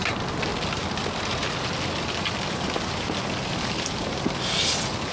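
A few light clicks of chopsticks and a spoon against a metal cooking pot and bowl as food is dished up and eaten, spaced unevenly, over a steady background hiss, with a brief hiss about four and a half seconds in.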